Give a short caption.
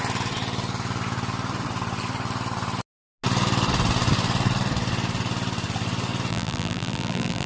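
An engine running steadily at an even speed.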